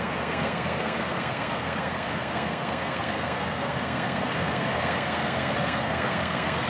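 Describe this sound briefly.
Vintage International Harvester tractors running steadily while harvesting standing corn with mechanical corn pickers: a continuous engine drone mixed with the running noise of the picker machinery.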